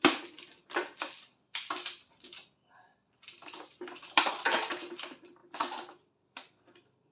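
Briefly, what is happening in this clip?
Black hose and power cord being handled and piled onto a plastic pressure washer standing on a steel platform scale: irregular clattering and rustling in a string of short bursts with brief pauses between them.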